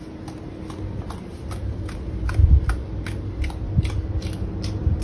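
A regular run of crisp snaps, about two or three a second, as green chili peppers have their stems snapped off by hand.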